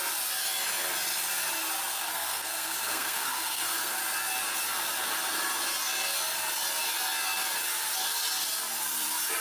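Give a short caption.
Makita 9-inch angle grinder with a metal cutting disc grinding through a steel RSJ beam, a steady harsh grinding noise.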